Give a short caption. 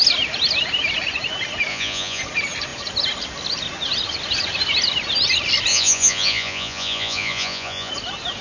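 A dense chorus of many small birds chirping and twittering without a break, heard faintly.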